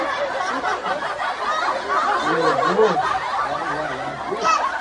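People laughing and chuckling, over water splashing as large catfish thrash in a shallow, nearly drained pond.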